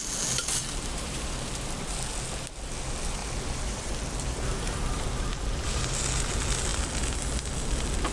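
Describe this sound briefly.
Food sizzling steadily on a hot flat griddle as street toast is cooked, with occasional clicks and scrapes.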